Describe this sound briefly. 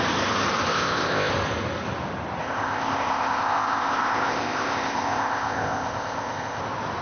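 A car passing by.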